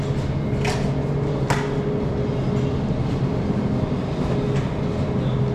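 Supermarket interior noise: a steady low hum and rumble with a faint steady tone, broken by two sharp clatters about a half and one and a half seconds in.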